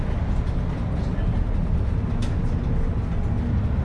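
Steady low rumble of a vehicle in motion, with a few faint clicks and indistinct voices underneath.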